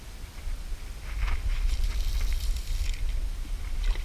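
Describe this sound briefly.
A spinning rod being cast: rustling handling.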